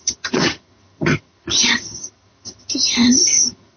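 Short, breathy fragments of a person's voice, muffled and unclear, coming through a video call, with a few sharp clicks in the first second.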